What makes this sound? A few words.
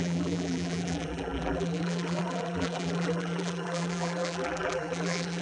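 motorcycle engine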